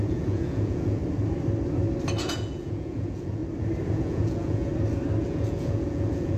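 Diesel locomotive engine idling with a steady throb. About two seconds in, a short metallic clink from the coupling gear being handled.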